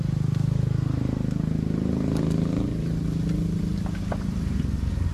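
A small engine running nearby, loud and low, its pitch rising and falling about one and a half to two and a half seconds in.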